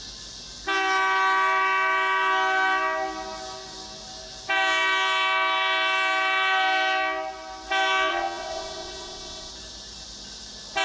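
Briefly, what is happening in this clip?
Diesel locomotive air horn sounding the grade-crossing signal: long, long, short, long.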